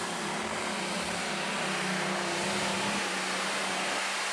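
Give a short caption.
Allison V-12 aircraft engine of a modified pulling tractor running flat out as it launches and drags the pulling sled down the track.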